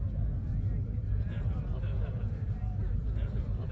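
A steady low rumble under indistinct, overlapping murmuring voices.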